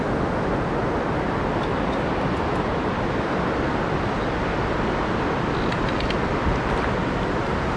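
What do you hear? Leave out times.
Steady rushing of flowing river water.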